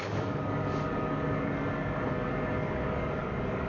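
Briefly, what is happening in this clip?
Lodge & Shipley 26" x 144" engine lathe running, a steady machine hum with gear whine whose tones drop out and come back. Three sharp clicks, spread through the stretch, come as the apron levers are thrown.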